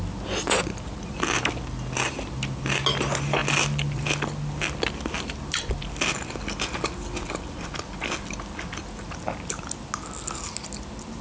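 Close-miked chewing of a forkful of Greek salad: crunchy bites and many small mouth clicks, with another bite near the end.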